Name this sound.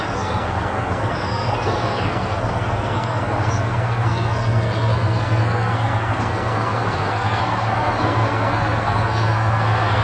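outdoor ambience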